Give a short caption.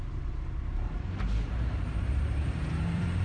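MAN 14.240 Alexander Dennis Enviro200 single-deck bus under way.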